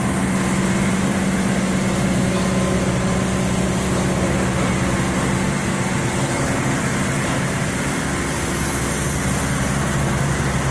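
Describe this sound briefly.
Tractor engine and a Kuhn Primor 3560 straw chopper running together.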